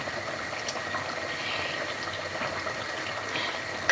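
Tomato sauce simmering in a saucepan, with faint bubbling and popping.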